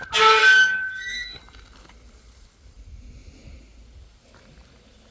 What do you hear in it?
Sound effects > Objects / House appliances
Unlocking, opening, and closing an old rusty gate leading to a cemetery in the Scottish countryside. Recorded on a Samsung S20.
clang, clunk, creak, creaking, creepy, door, gate, hinge, metal, metallic, rust, rusty, screech